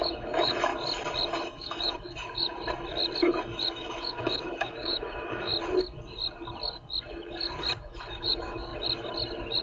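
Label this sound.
insect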